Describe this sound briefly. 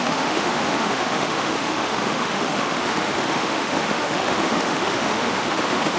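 Heavy rain falling steadily, splashing on wet concrete.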